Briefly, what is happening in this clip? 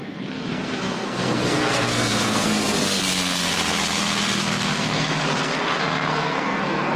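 Avro Lancaster bomber's four Rolls-Royce Merlin V12 engines running as it flies low overhead.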